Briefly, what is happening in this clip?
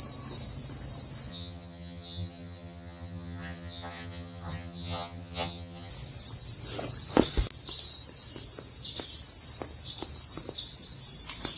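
Steady, high-pitched chorus of insects trilling together.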